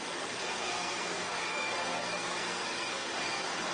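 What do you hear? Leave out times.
Upright vacuum cleaner running steadily as it is pushed across a hardwood floor: an even rushing noise with a steady high whine from the motor.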